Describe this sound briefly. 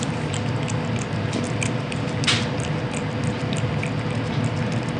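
A cat licking a lickable chicken paste treat from a squeeze tube.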